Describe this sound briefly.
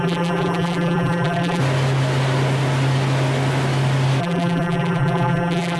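Steady low hum of forging-shop machinery running, a mechanical power press and its drive along with large industrial fans, holding an even level throughout.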